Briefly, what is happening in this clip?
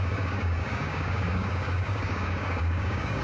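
Small petrol engine running steadily, driving a horizontal ribbon-blade feed mixer, with a strong low hum.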